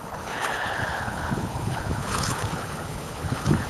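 Wind rumbling unevenly on the microphone, with a couple of faint rustles.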